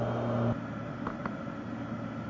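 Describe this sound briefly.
Steady cabin drone of a twin-engine propeller aircraft in flight.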